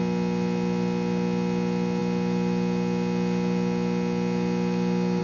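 ADB CCT thyristor constant current regulator humming steadily while it runs at its highest brightness step, putting out about 6.6 amps into the load.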